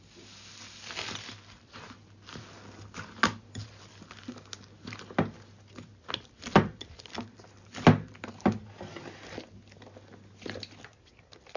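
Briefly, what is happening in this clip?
Hands pressing, stretching and squeezing slime: sticky crackles, pops and clicks, with a steady low hum under the first part.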